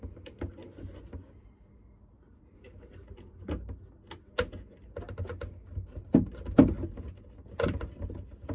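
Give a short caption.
Irregular knocks, clunks and scrapes of a plywood panel and metal hinge being handled and fitted against the side of an aluminium drawer.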